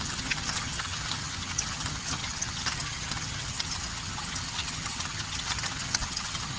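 Steady light rain pattering on the path and grass, scattered with many small drop ticks, over a low rumble.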